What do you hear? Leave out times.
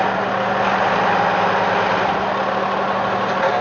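Engine of a large boat-handling forklift running steadily at idle.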